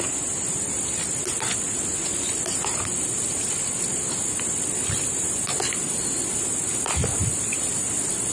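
A metal spoon clinking against a ceramic bowl of noodles, several light sharp taps, mostly in quick pairs, over a steady high-pitched hiss.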